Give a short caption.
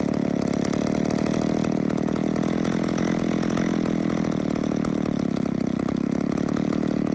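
McCulloch Pro Mac 650 two-stroke chainsaw idling steadily, its engine speed drifting slowly up and down.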